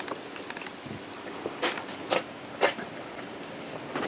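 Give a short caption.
Lake water splashing and sloshing at close range.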